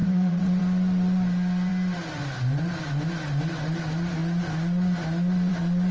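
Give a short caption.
Üstün Karlı band sawmill running as its band blade cuts through a large walnut log, a loud steady hum.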